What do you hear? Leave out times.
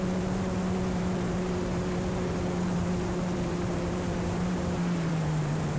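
Radio-controlled model airplane's motor and propeller heard from an onboard camera, running at high power under heavy wind rush.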